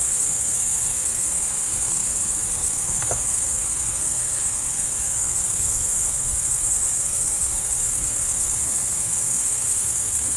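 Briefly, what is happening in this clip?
Crickets chirping in chorus: a steady, unbroken high-pitched trill.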